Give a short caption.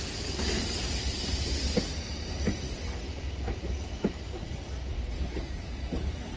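Narrow-gauge steam locomotive pulling away with steam hissing.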